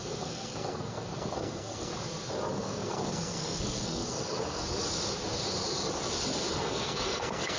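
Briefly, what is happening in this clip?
Narrow-gauge NA class 2-6-2 tank steam locomotive moving slowly, steam hissing from its open cylinder drain cocks.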